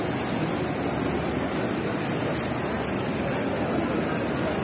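Indoor fountain water splashing steadily: small jets and water running down a channel, an even rushing hiss.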